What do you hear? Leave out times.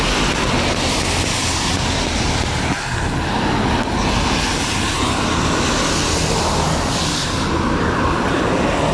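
Road traffic on a rain-wet road: a steady rumble of engines with the hiss of tyres on wet tarmac, swelling several times as vehicles pass close by.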